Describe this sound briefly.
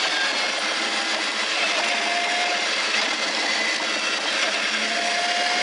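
Mercedes-Benz CLK GTR Roadster's 6.9-litre V12 running under way, heard from the driver's seat over a steady rushing road and wind noise.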